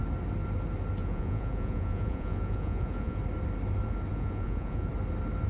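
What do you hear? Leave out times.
Steady in-flight cabin noise of an Airbus A321neo heard from a window seat beside the engine: the low rumble of its Pratt & Whitney PW1100G geared turbofan and the rush of air, with a steady hum and a higher steady whine running through it.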